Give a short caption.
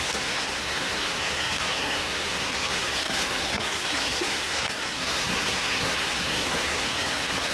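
Steady rain falling, an even hiss of drops on leaves and ground.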